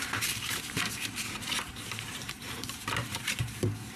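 Designer paper being folded along its score lines and creased flat with a bone folder: an irregular run of light taps, rustles and scrapes.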